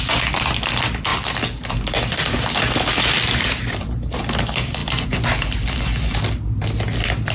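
Plastic packaging of a pack of die-cut cardstock ephemera crinkling and rustling as it is handled and opened by hand, with a quick run of small clicks and crackles.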